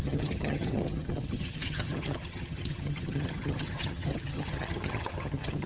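Wind buffeting an action camera's microphone while riding a mountain bike, with frequent irregular clicks and rattles from the bike and tyres on rough trail.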